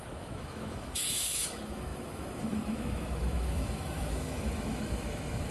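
New York City subway train rumbling, growing louder in the second half, with a short hiss of air about a second in.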